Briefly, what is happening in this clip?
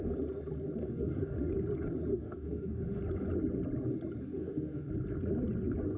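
Muffled underwater ambience heard with the microphone under the surface: a steady low rumble and wash of water with a faint hum in it.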